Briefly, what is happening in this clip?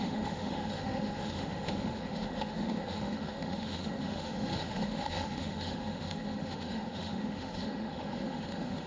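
Steady running noise of a moving vehicle, with a constant low engine-like hum and road and wind noise, picked up by a camera mounted on the vehicle as it travels at an even speed.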